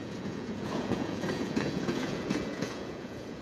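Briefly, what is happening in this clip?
Freight train tank cars rolling past close by, their wheels clicking and clattering over the rail joints.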